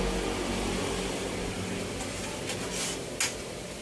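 A steady low electrical hum, with one sharp click a little after three seconds in.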